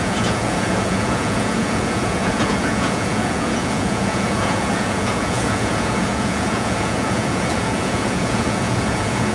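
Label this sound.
train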